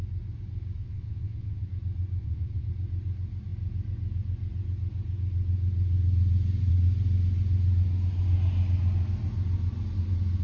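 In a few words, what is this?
diesel locomotive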